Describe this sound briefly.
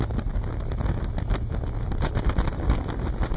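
Onboard sound of a 750 cc inline-four sport motorcycle riding, its engine note mixed with wind noise on the microphone.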